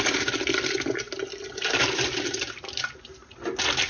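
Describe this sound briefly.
Canned hominy and its liquid poured from the can into a pot of chile broth, splashing in three pours.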